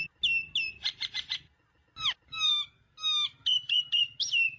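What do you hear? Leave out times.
Common myna (jalak nias) calling: quick runs of repeated chattering and whistled notes, rippling trills and clicks, broken by short pauses.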